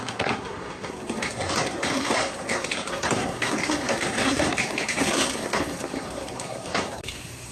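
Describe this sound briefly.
Orange plastic Dragon Ball marbles clattering and rattling as they roll down a perforated board, with water splashing as they run through a shallow layer of water.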